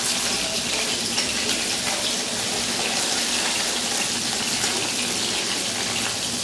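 Hot oil sizzling steadily in a pan on a gas stove as fried fish pieces are lifted out with a spatula.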